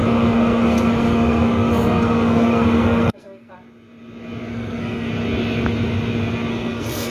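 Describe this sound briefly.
Steady electrical hum from a running kitchen appliance: one low tone with its overtones.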